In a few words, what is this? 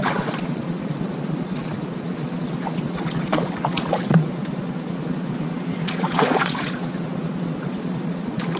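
water splash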